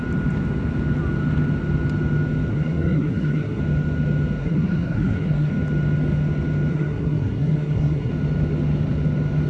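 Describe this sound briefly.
Boeing 737-800's CFM56-7B turbofan engines running at low thrust while the jet taxis onto the runway, heard from inside the cabin over the wing. A steady deep drone with a thin high whine held at one pitch, neither rising nor falling.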